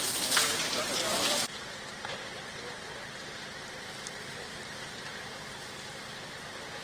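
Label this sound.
fire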